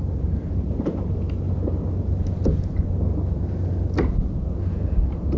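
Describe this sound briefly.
Wind rumbling on the microphone and water slapping against a kayak hull on choppy sea.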